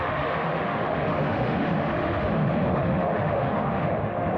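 Steady, loud jet noise from a pair of Dassault Mirage 2000D fighters flying past together, each powered by a single SNECMA M53-P2 afterburning turbofan.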